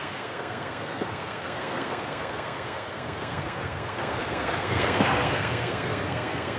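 Small ocean waves breaking and washing up a sandy shore in a steady wash of surf, with one wave breaking louder a little past halfway.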